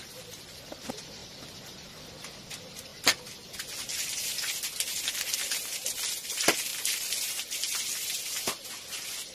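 A wet tiled floor being washed with a long-handled broom: a steady, splashy scrubbing hiss starts about four seconds in, with a few sharp knocks, the loudest about three and six and a half seconds in.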